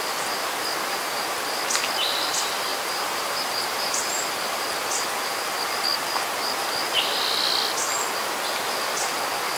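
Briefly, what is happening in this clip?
A steady, high, pulsing insect trill runs throughout, over an even background hiss.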